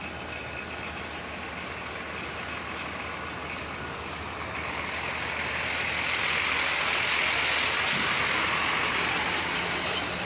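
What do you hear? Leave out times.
EMD DDM45 diesel-electric locomotive approaching.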